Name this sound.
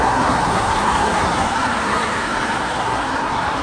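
diesel locomotive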